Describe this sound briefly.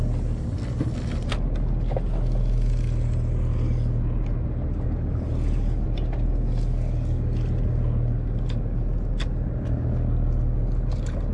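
Fishing boat's engine running with a steady low drone, with scattered light clicks over it.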